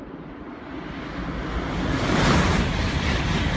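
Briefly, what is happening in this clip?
TGV high-speed train passing at speed.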